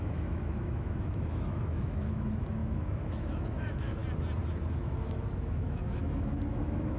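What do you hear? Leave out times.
Idling engines of a Nissan GT-R and a Mustang 5.0 at the drag-strip start line, over a steady low rumble, as the cars creep forward to stage.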